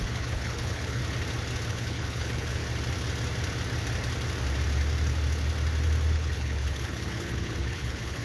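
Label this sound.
fire engine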